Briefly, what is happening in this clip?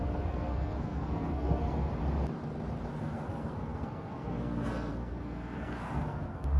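Wind rumbling on the microphone of a moving bicycle, with car traffic on the road alongside.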